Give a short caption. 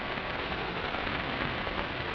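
Steady, even hiss of static from the analog FPV video link's audio channel, with no motor or propeller tone in it.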